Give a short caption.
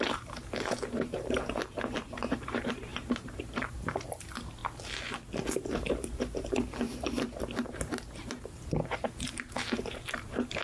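Close-miked biting and chewing of a strawberry folding cake (soft sponge, whipped cream and fresh strawberries), with a steady stream of small mouth clicks throughout.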